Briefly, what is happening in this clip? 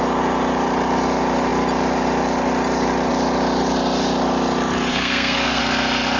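A motor running steadily at constant speed, a continuous even hum.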